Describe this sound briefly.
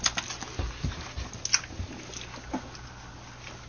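Three-week-old Standard Schnauzer puppies nursing: many quick wet sucking and smacking clicks, with a few short squeaks.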